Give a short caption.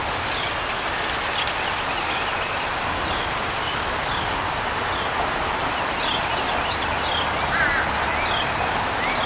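Outdoor waterside ambience: a steady hiss with many short, scattered bird chirps.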